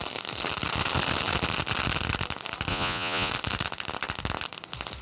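A ring of small chitput crackers going off in a dense, rapid crackle of pops over the steady hiss of a ground spinner burning in the middle. It thins out near the end.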